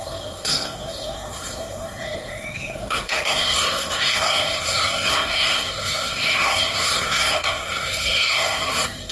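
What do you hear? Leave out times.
Metal spoon clinking sharply against a stainless steel saucepan a few times.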